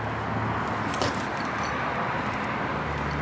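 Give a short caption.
Steady rumble of road traffic.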